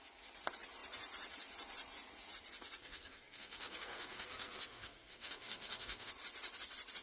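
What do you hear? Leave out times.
Fine dry grit poured from a paper packet, a fast faint pattering of granules landing on a board.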